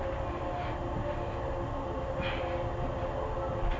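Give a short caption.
Steady low mechanical hum of a machine running.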